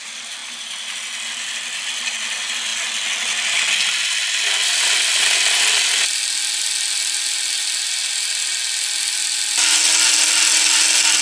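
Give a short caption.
Plarail Tobu 100 series Spacia toy train running on plastic track: its small battery motor and gears whirring, the wheels rattling over the track joints.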